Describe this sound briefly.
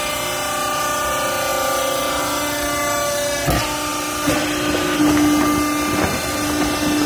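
Small rag baler's hydraulic power pack, electric motor and pump, running with a steady hum while the press works.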